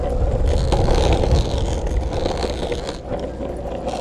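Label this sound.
skateboard wheels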